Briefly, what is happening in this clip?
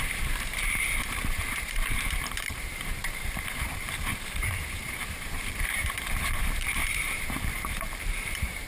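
Mountain bike running fast down rough dirt singletrack: a steady rumble of tyres over dirt and roots, with frequent knocks and rattles from the bike jolting over bumps, and wind on the microphone.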